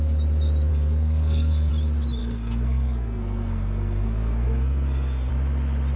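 John Deere 326D skid steer's diesel engine working under load. Its pitch dips and recovers a few times as it pushes fill dirt, and a whine rises and falls above the engine note.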